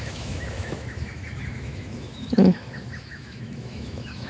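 A goat gives one short bleat about two and a half seconds in, over faint small-bird chirping and a low background rumble.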